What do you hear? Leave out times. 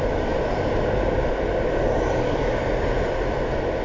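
A car driving along: steady low rumble of tyre and engine noise, with a few faint ticks.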